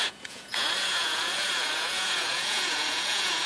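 Power drill turning a screw extractor to back out a broken water-pump bolt. A short burst of the motor, a brief pause, then the motor runs steadily with a wavering whine as the bolt turns out.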